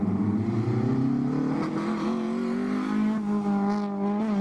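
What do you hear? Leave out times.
Rally hatchback's engine revving hard as it accelerates through the gears.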